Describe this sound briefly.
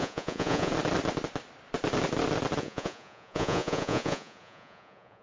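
Fireworks battery firing a rapid barrage.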